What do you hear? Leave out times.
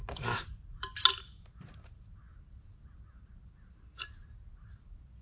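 Hand-assembled plastic pipe fittings clicking and knocking.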